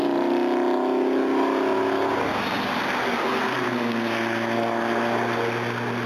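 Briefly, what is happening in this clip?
Racing car engines running hard on the circuit.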